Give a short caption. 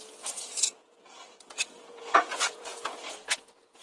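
Steel pointing trowel scraping mortar off a hawk and pressing it into brick joints: a run of short, irregular scrapes and clicks.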